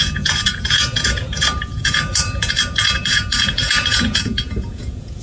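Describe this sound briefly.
Steel bolt spun by hand into a freshly tapped hole in a steel frame rail, test-running the new threads: rapid, irregular light metallic clicks and scrapes with a faint ring.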